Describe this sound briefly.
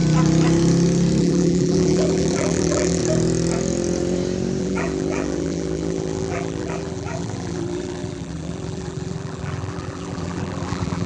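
A small engine runs steadily.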